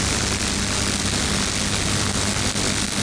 Soundscapes > Other
Field recording taken beneath the towers of a power plant adjacent to its dam. The foreground is the crackling sound of electricity passing through the cables, surrounded by the sounds of nature: grasshoppers, cicadas, crickets, and a few cars in the distance.